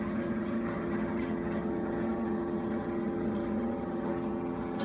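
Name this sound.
ship horn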